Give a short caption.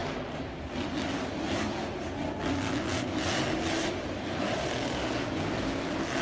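Several monster trucks' supercharged V8 engines running and revving at once, loud and continuous, the pitch rising and falling as the trucks drive around the dirt floor.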